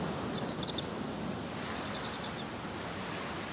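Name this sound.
bird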